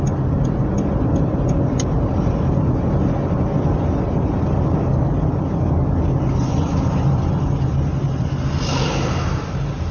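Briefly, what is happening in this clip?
Road and engine noise inside a moving car's cabin: a steady low rumble with tyre hiss.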